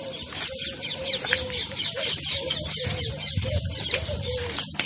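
Birds calling: a steady run of short, repeated low notes, about three a second, with quick higher chirps above them.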